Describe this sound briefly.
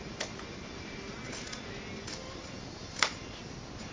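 Scissors snipping through thick denim along a jeans seam.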